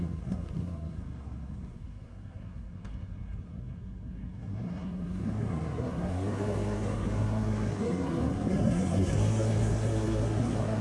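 Quad ATV engine running. It eases off for a few seconds, then revs up and grows louder from about four and a half seconds in, its pitch rising and falling as the throttle is worked through sliding turns in loose dirt.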